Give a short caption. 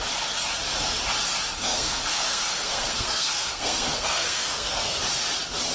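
Steam locomotive under way: a loud, steady hiss of steam with regular beats from the engine.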